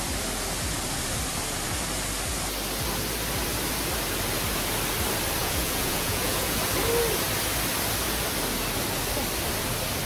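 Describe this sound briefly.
Steady rushing of a waterfall, water pouring down in an even, unbroken noise.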